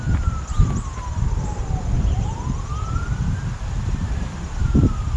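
Emergency vehicle siren wailing in a slow rise and fall, one sweep every four to five seconds, over a low rumble. A couple of short knocks come near the end.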